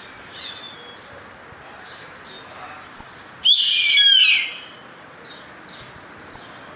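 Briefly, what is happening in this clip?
Yellow-headed caracara calling.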